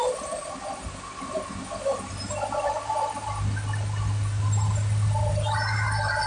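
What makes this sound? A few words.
truck engine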